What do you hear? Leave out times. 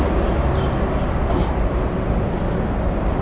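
A steady, low machine hum with no pauses.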